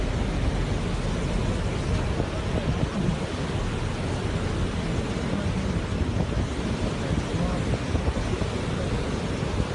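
Water gushing out of a dam's open spillway gates in a steady, loud rush, the floodgates fully opened to release a high outflow.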